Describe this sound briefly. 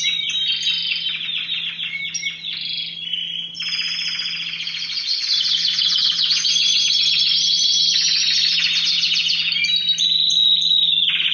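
Young Timbrado Español canaries singing together from their training cages.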